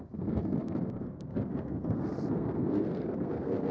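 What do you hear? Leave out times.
Wind buffeting the camera's microphone: a continuous rushing rumble.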